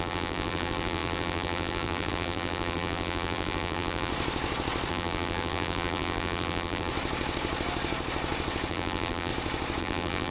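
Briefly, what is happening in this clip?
Engine-driven portable band sawmill running steadily while its band saw blade cuts lengthwise through a large teak log, the engine's even drone under a constant high hiss of the cut.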